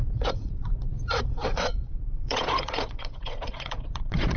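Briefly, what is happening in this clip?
Anchor chain paying out in bursts over the bow roller and the manual windlass gypsy, rattling and clanking metal on metal, over a steady low rumble.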